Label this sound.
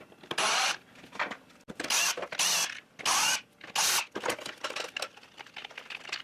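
cordless drill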